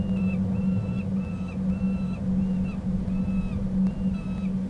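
Young peregrine falcon giving a repeated whining begging call, about two drawn-out calls a second, each dipping slightly at its end; the calls stop near the end. A steady low hum runs underneath.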